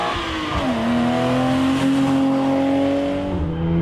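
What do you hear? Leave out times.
Several rally cars, among them a BMW 3 Series saloon and an Alpine A110, passing one after another at full throttle on a tarmac stage. The engine note climbs steeply through each gear and drops sharply at every shift, with quick blips and dips where the cars brake and shift down for corners.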